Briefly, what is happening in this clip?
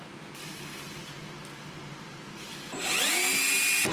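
Power drill driving wood screws into pine blocks.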